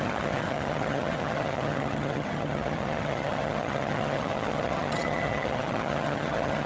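Floodwater pouring through the open spillway gates of a concrete dam and crashing into the river below: a steady, dense rush of water from a flood-control release.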